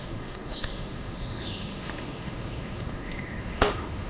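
Teeth biting and scraping at the end of a green wooden stick to sharpen it into a spear point, with small clicks and one sharp crack near the end. A bird calls faintly in the background with a few falling notes.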